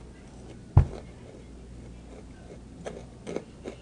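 A single loud thump about a second in, then a few short crunches of crunchy cheese snacks being bitten between about three and four seconds in.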